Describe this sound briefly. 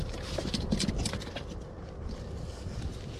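Wind buffeting the microphone.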